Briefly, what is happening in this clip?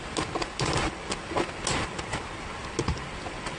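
Wooden jigsaw puzzle pieces clicking and tapping irregularly as they are picked up, set down and fitted by hand.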